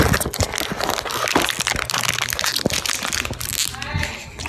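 Crinkly plastic candy packet rustling and crackling as it is handled and opened.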